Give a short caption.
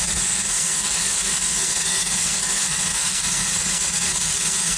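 Welsh Highland Railway narrow-gauge Garratt steam locomotive pulling its train in with a low rumble and light clicks of wheels over the rails. After a cut, the engine stands hissing steam.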